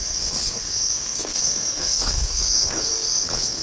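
Insect chorus chirring steadily and high-pitched in the forest, with a few faint clicks now and then.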